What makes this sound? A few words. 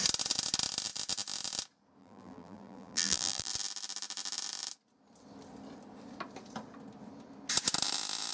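welder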